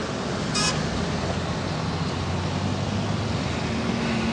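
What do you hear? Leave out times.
Motor vehicles running, with a steady engine hum.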